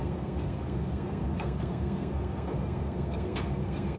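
A steady low rumble, with a couple of light clicks from hands rubbing spice-coated raw beef chunks together in a bowl.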